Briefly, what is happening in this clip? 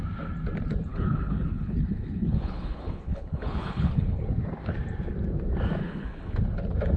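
Steady low rumble of wind on the microphone.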